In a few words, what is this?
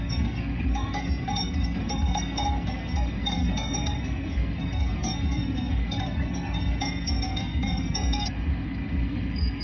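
cowbell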